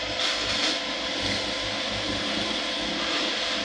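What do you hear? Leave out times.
Diesel engine of a grapple excavator working scrap, running steadily.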